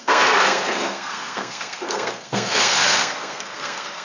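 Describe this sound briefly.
A cloth scrubbing a sink faucet with a rubbing, hissing sound.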